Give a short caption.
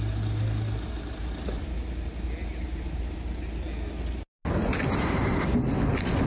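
Engines of parked fire engines and emergency vehicles idling.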